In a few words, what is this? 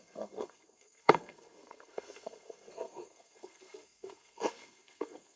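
knock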